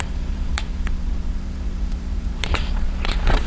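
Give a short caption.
Paper page of a picture book being handled and turned: a few light clicks and taps.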